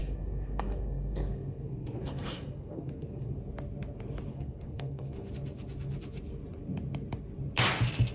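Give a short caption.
Clinks and rattling of small hard objects in irregular bursts.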